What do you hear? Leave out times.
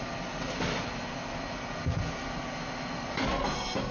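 Hydraulic puffed rice cake machine popping a batch of three rectangular rice cakes.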